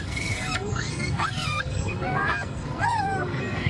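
Long-tailed macaques giving a stream of short, high squealing calls, each rising and falling in pitch, several a second and often overlapping.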